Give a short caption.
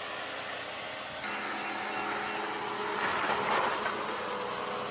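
Jeep Compass SUV engine running under load as its tyres crunch over dirt and rock on an off-road trail, with a few sharp knocks from the rocks. The sound changes suddenly several times as one short shot cuts to the next.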